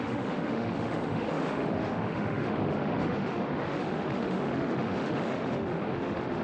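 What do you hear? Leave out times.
Single-engine F-16 fighter jet flying overhead: loud, steady jet noise.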